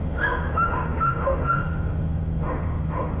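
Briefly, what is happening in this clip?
A dog barking faintly and repeatedly.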